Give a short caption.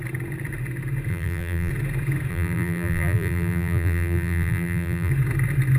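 A Formula Student race car's engine running steadily at low revs.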